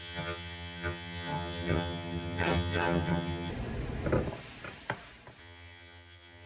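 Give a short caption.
Hands rubbing salt into a raw beef steak on a plate and lifting it to turn it over: soft rustling handling noise with scattered clicks and clinks against the plate.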